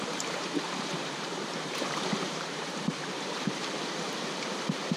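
Fast-flowing glacial river, the Weisse Lütschine, rushing steadily past right at the water's surface. A few dull low knocks come through in the second half.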